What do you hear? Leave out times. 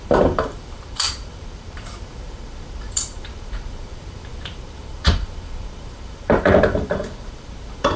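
Scattered clinks and knocks of a kitchen knife, a small plastic cup and tools being picked up and set down on a wooden workbench, about six in all.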